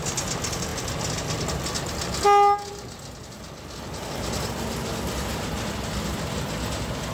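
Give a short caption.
Small diesel shunting locomotive running as it moves along the track.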